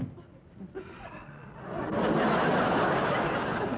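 Studio audience breaking into laughter about two seconds in, a broad swell that slowly fades.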